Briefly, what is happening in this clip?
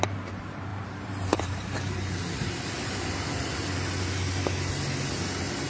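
A steady low mechanical hum.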